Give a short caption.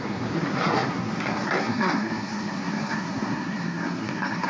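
Heavy diesel machinery, engine-driven dewatering pumps and excavators, running steadily.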